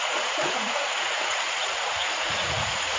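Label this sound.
waterfall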